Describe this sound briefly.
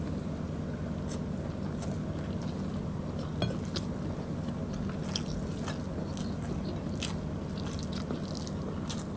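Close-miked chewing and mouth sounds from people eating beef stew and rice by hand: scattered small wet clicks and smacks over a steady low hum.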